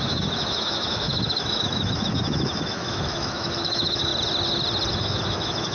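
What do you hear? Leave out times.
Insects chirring in a steady, fast-pulsing high trill.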